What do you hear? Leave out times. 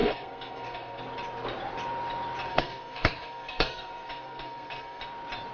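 Rapid, irregular ticking and tapping.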